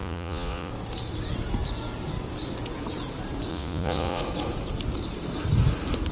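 Small birds chirping repeatedly, over a low rumble of wind and road noise from the moving bicycle.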